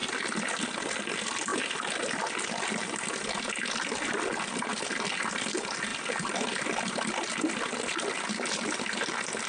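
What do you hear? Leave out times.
Pond water splashing and sloshing as a drag seine net is hauled through it, with many small irregular splashes.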